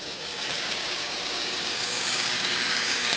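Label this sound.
model train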